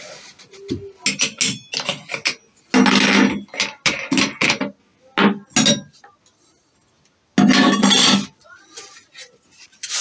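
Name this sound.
packaging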